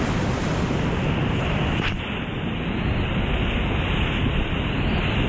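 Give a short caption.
Loud, steady roar of big high-water whitewater rapids, heard from a kayak in the wave trains, with wind buffeting the microphone.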